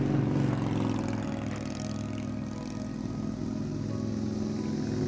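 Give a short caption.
A motor vehicle engine running steadily, its pitch shifting a couple of times.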